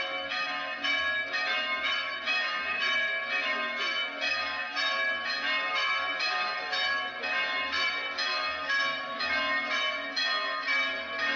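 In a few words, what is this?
church bell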